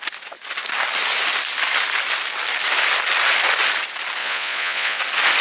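Tent fabric and plastic bag rustling and crinkling as a large tent is pulled out of its bag and spread out, starting about half a second in and carrying on densely with small surges.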